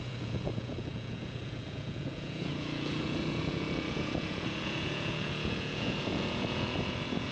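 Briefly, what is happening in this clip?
Motorcycle engine running steadily under way.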